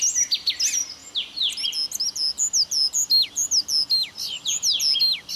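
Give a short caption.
Small birds chirping in a dense chorus of quick, downward-sweeping notes.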